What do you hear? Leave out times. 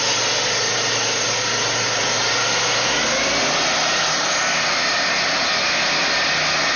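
Peterson WPF swing-blade sawmill running: the saw head's engine at working speed and its circular blade cutting along a timber beam, a steady, unbroken noise.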